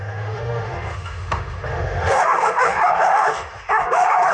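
Two dogs snarling and barking aggressively at each other across a closed fence: a low growl at first, then loud, rough snarling from about two seconds in, with a brief break near the end.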